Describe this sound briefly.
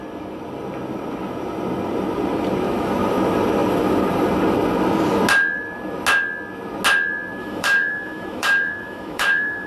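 Blacksmith's hand hammer forging a glowing block of wrought iron on an anvil.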